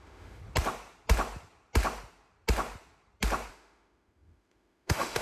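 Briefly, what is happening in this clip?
Gunshots from a CZ Scorpion carbine fired in quick strings of rapid shots with short pauses between them, each crack ringing off the range.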